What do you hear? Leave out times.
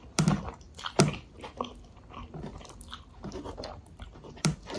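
Close-up chewing and crunching of kadhi chawal with raw onion, eaten by hand: irregular sharp crunches and wet mouth clicks.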